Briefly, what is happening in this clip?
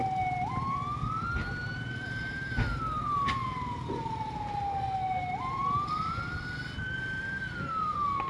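Siren wailing in a slow repeating cycle.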